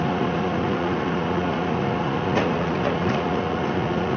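Slide projector running with a steady fan hum, and two short clicks about two and a half and three seconds in as the slide changes.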